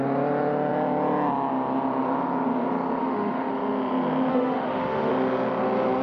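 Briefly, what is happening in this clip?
Three-point hydroplane racing boats' engines screaming at full throttle, several at once. Their pitch rises and falls as the boats pass and corner.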